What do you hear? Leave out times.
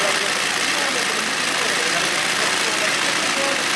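A yokofuri (swing-needle) industrial embroidery sewing machine running steadily while stitching.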